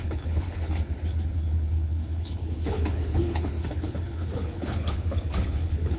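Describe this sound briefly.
Freight train of tank cars and hoppers rolling across a road grade crossing: steel wheels clicking over the rail joints over a steady low rumble.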